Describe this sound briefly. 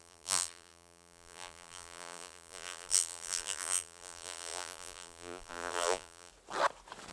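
A hand-held fire starter struck repeatedly at a birch-bark tinder bundle.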